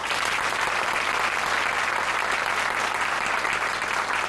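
Audience applauding, starting abruptly and keeping up a steady patter of many hands clapping.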